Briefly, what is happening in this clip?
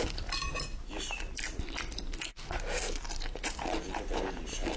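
A person slurping and chewing noodles eaten with chopsticks: a run of short, irregular wet slurps and chews.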